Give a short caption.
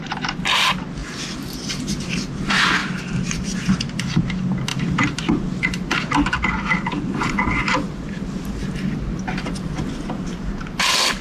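Irregular short scraping and rubbing noises from hands working a wire inside an amplifier chassis.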